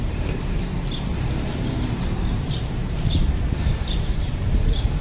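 Small birds chirping, short high calls repeating several times a second, over a low outdoor rumble.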